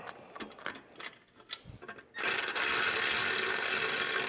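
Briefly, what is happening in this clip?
Light clicks and knocks of a bolt and washer being fitted to the skid plate's upper mount.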